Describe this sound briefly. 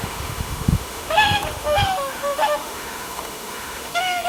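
Whooper swans calling.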